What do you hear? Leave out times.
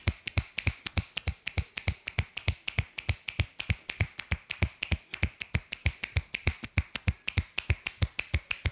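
Percussive head massage by a barber.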